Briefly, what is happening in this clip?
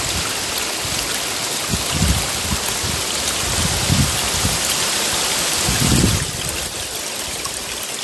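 Small rocky mountain brook rippling and trickling over stones, with a few short low thumps along the way.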